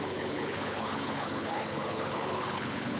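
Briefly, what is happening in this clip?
A small motor or engine droning steadily, with people talking over it.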